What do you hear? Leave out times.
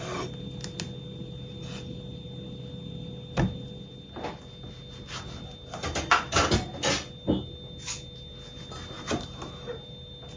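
Kitchen knife cutting through a fruit on a wooden cutting board: scattered knocks and scrapes of the blade on the wood.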